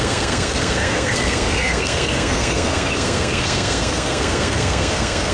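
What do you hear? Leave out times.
Small birds chirping in quick, high-pitched bursts, on and off, over a steady outdoor hiss of rain.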